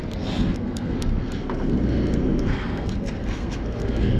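Steady low rumble of the fishing boat's engine, with wind on the microphone and scattered faint clicks while the reel is cranked in.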